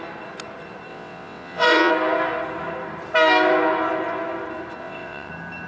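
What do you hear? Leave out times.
Diesel locomotive's multi-chime air horn sounding three blasts for a grade crossing.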